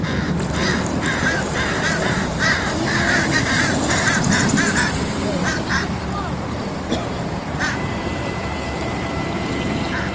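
Duck quacking in a quick run of short calls, about two or three a second, for about five seconds, then a couple more after a short pause, over a steady low rumble.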